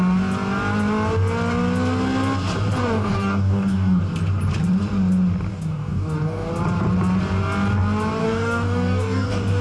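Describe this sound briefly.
Honda CRX race car's engine heard from inside the cabin, revving hard.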